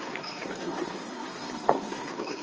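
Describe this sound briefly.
Thick creamy paneer gravy bubbling and simmering in a frying pan, with a steady patter of small pops.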